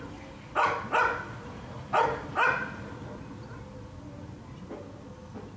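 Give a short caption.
A dog barking in short runs of two to four barks.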